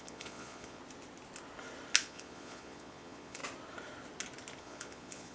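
Small plastic clicks and light rustling as an action figure is handled by hand and its accessories are worked off, with one sharp click a little over one and a half seconds in and a few lighter ticks later.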